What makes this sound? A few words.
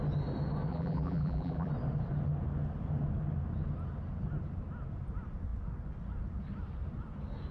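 road traffic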